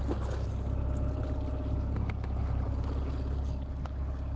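Boat's outboard motor running steadily at trolling speed, a low rumble with a constant hum, with a few faint clicks over it.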